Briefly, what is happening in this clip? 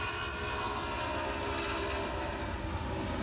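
Airliner engines on final approach, growing steadily louder as the aircraft comes over and lands.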